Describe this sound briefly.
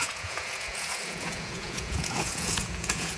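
Plastic wrap and a cardboard box being handled: crinkling and rustling with scattered light clicks and taps.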